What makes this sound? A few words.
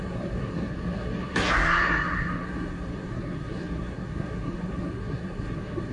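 bang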